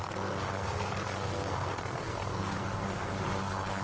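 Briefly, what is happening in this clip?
An MD 500-series turbine helicopter approaching and landing.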